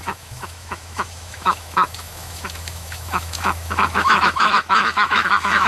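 Flock of adult Pekin ducks quacking: scattered single quacks at first, building about four seconds in to a louder, denser chorus.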